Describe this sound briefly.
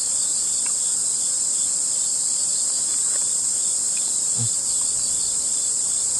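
Steady high-pitched chorus of insects trilling.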